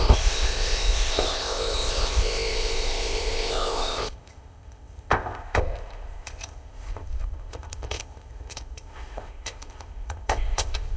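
Power drill running steadily under load, with small dips in speed, while boring through a combine's tailboard spreader fin; it stops abruptly about four and a half seconds in. After that come light clicks and taps of a galvanized steel cover plate being handled and held in place.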